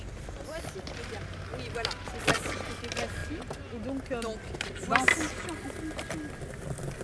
Créteil, France - Créteil Skaters
Skateboarders and roller-bladers practising outside the Mairie de Créteil; something straight out of Tativille.